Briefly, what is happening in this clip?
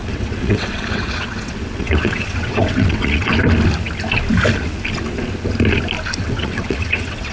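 Sea kayak paddling, heard close from the deck.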